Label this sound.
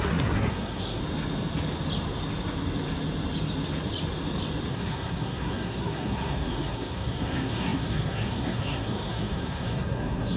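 freight train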